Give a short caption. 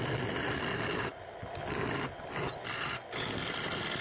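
Turning chisel cutting a jackfruit-wood blank spinning on a lathe: a steady rasping scrape, cut off briefly many times.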